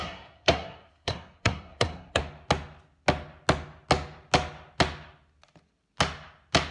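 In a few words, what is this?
meat mallet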